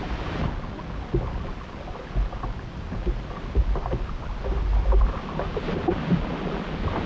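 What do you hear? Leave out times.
Water splashing and lapping against the hull of a small outrigger racing boat, with its outboard engine not running. Wind buffets the microphone in low gusts.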